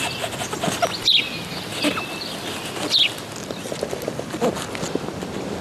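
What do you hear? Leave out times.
A knife cutting through chanterelle stems, giving short squeaks like a knife through rubber or rubber on glass, in two or three clusters, with small clicks and rustling of pine-needle litter.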